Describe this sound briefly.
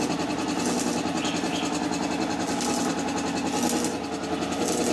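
Stick (arc) welding on a bicycle frame tube.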